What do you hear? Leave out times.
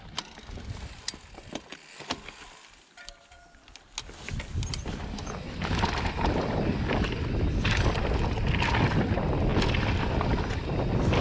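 Mountain bike riding down a dirt forest trail: wind buffeting the microphone and the tyres rumbling over the ground, with frequent rattles and knocks from the bike.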